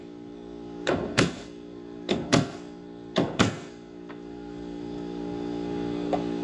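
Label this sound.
power tools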